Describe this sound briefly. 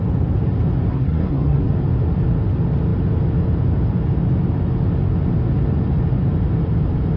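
Airbus A220-300 cabin noise in flight, heard at a window seat: a steady, deep rumble of airflow and its Pratt & Whitney PW1500G geared turbofan engines, with a steady low hum.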